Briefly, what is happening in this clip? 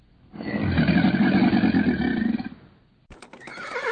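A series of separate animal calls.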